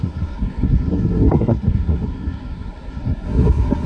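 Wind buffeting the microphone outdoors: a gusty, uneven low rumble.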